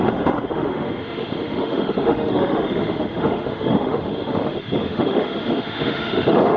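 Boeing 727-200 freighter's three Pratt & Whitney JT8D turbofans running at taxi power: a rough, wavering rush of jet noise with a steady high whine over it.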